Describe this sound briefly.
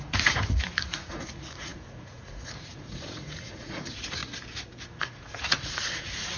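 A sheet of printer paper being folded in half and creased by hand on a tabletop: intermittent rustling and sliding with short sharp crinkles in bursts as the folds are pressed flat.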